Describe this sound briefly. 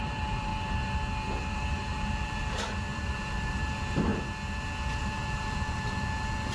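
A motor or blower running steadily: a low rumble with a constant whine over it, unbroken throughout, with a few faint clicks.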